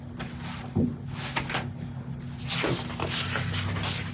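Printed paper sheets rustling as they are picked up and handled, a few light crinkles at first and a busier run of rustling in the second half, over a faint steady hum.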